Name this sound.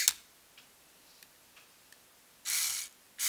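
toy motor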